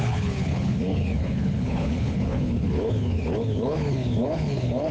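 Loud high-performance vehicle engines revved in quick, repeated blips, the pitch swooping up and down over and over, several engines overlapping. The blipping grows faster and denser about halfway through.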